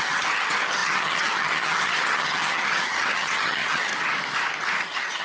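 Audience applauding in a lecture hall, a dense, steady clapping that begins to thin out near the end.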